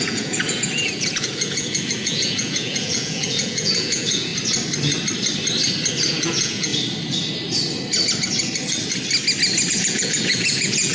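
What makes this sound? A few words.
bird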